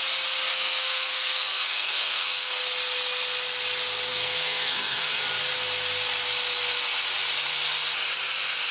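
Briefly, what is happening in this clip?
Angle grinder with an abrasive disc spinning up and grinding the rusty steel blade of a cleaver held in a vise.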